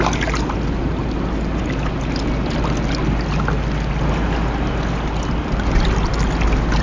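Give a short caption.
Water lapping and rippling as a swimming beaver tows a branch through it.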